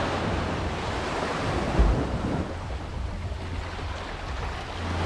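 Surf washing onto a beach, with wind rumbling on the microphone and a brief low gust thump about two seconds in.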